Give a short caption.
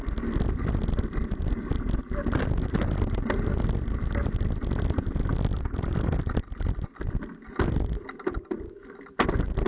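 Wind buffeting a bicycle handlebar camera's microphone while riding, a steady deep rumble with many small knocks and rattles from the bike and mount over a rough dirt path.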